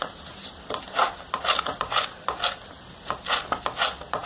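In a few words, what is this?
card scraping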